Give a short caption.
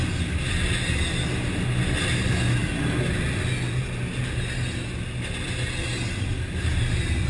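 Double-stack intermodal container train rolling past on steel well cars.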